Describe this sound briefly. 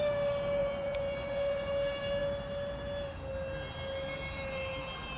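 Electric ducted fans of a twin-engine RC model Boeing 737 MAX 8 in flight.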